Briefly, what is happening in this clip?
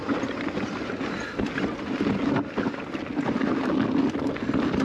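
Enduro mountain bike being ridden down a rough trail: tyres rolling over dirt and rock, a steady rushing noise broken by many sharp knocks and rattles from the bike over the terrain.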